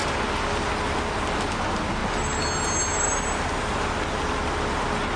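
Steady rumble of a moving open-top double-decker bus and surrounding road traffic, heard from the open upper deck.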